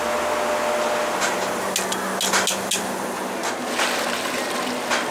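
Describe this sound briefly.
Steady machine hum.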